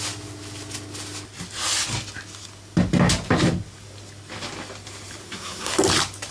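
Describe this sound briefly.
Scattered knocks and handling clatter over a low steady hum.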